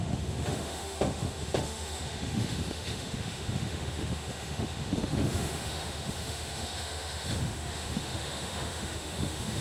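Passenger railway coach rolling slowly along the track with irregular low knocks and a steady rumble. A steady hiss from the coach-wash water spray runs underneath.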